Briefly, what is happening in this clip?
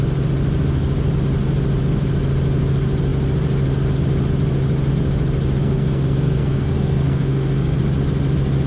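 Helicopter in steady flight.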